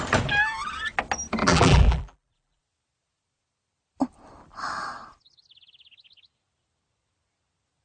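A wooden door creaking on its hinges and shutting with a heavy thud about one and a half seconds in. A few seconds later comes a soft brief sound and a faint, quick twitter.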